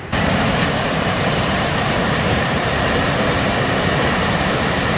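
Canal water rushing out through the openings of a sluice gate, a loud steady roar that starts abruptly about a third of a second in.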